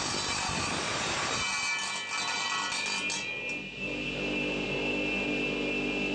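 Wet tile saw's diamond blade grinding through the metal case of a car stereo. About two seconds in the blade leaves the cut and the saw runs free with a steady high whine.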